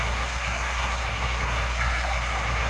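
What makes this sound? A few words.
tractor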